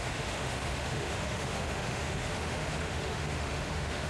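Multi-engine modified pulling tractor running at a steady idle as it rolls slowly: a loud, even low rumble with heavy noise spread across the range.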